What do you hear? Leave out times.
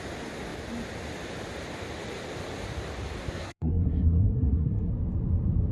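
A steady rushing noise of falling water.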